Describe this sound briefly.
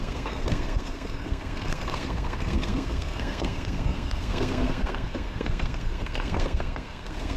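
Mountain bike descending a rough trail: tyres rolling over gravel and stones with a constant clatter of small knocks and rattles, over a steady low rumble.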